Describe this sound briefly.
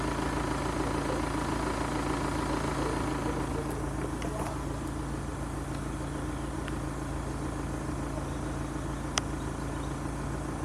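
Steady low hum of road vehicles idling while they wait.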